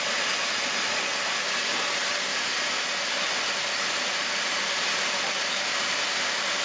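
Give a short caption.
Aquamaster RI-5400 rotary indexing parts washer running, a steady loud hiss of its wash spray and air blowoff.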